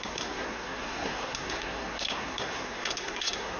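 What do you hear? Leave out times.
Folding camp furniture being set up by hand: light clicks and clatter of metal frame poles and a wooden slat roll-table top.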